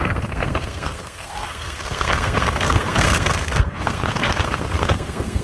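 Gusty tropical-storm wind buffeting the phone's microphone, a rumbling rush that eases briefly about one and a half seconds in, then gusts up again.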